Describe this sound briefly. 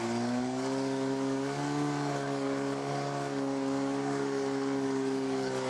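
Portable fire pump's engine running flat out at high revs, its pitch holding steady with small rises and dips while it drives water into the hose lines during a firefighting-sport fire attack.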